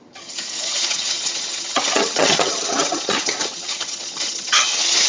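Strips of seared flank steak dropped into an oiled cast-iron skillet heated to 450 degrees, sizzling loudly from about half a second in and carrying on steadily. Scattered clinks of a serving utensil against the pan, one sharper near the end.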